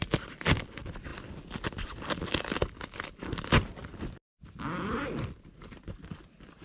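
Tent flysheet fabric rustling and crinkling as hands handle and fold it, with many sharp little crackles; after a brief drop-out, a zipper on the tent is pulled open with a short wavering buzz.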